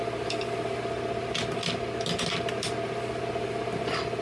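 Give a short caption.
Wooden toy railway trucks being pushed along wooden track and coupled together by hand: scattered light clicks and clacks of wood on wood, some in quick clusters, over a steady faint hum.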